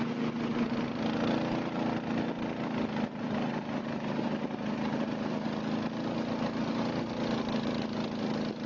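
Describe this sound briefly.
Small motorboat engine running steadily with an even hum.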